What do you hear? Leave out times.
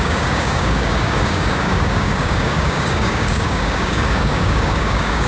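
Steady mechanical din of weaving-mill machinery. A few faint light clicks rise above it.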